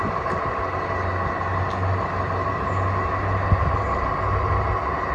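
Steady electric motor hum with a high whine. Wind rumbles and thumps on the microphone at the same time.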